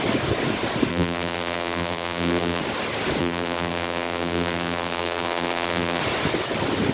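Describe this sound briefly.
Mountain waterfall in spate, a steady heavy rush of falling water heard close up; it is running unusually full after heavy rain.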